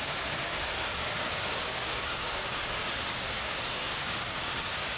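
Steady, unbroken rush of churning water from a hot tub's jets, mixed with the running water of an indoor waterpark.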